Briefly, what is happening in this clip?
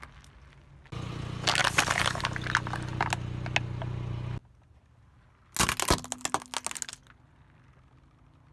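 A car tyre rolling over and crushing things in three separate bursts.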